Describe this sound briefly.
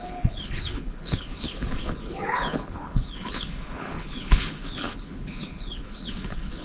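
Chickens clucking in the background.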